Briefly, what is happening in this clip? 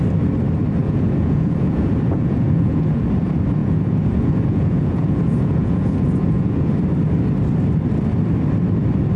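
Steady cabin noise inside an Airbus A350-900 on final approach: a low, even rumble of its Rolls-Royce Trent XWB engines and the airflow, heard from a seat over the wing, with a faint steady tone on top.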